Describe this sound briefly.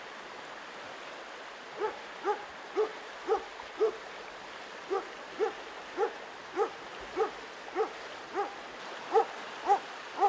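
Hunting dog barking steadily at moose, holding them at bay.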